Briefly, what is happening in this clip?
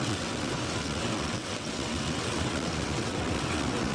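Frozen Cajun trinity (chopped onion, celery and bell pepper) hitting a pot of hot butter-and-flour roux and being stirred, sizzling steadily. The cold vegetables cut the heat in the pan and stop the roux from browning further.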